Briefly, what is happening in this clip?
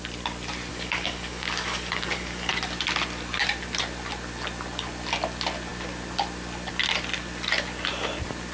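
Dogs chewing bones.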